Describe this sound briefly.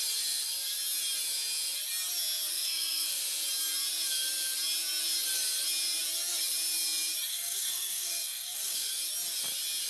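Angle grinder with an abrasive cut-off disc, mounted in a sliding chop stand, cutting through a metal tube.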